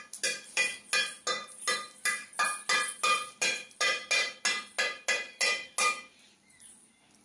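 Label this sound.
metal striking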